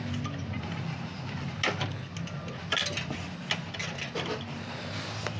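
Small metal tool scraping and clicking against a motherboard's CMOS coin-cell battery holder as the battery is prised out to reset the BIOS: a sharp click about one and a half seconds in and another about a second later, over a low steady hum.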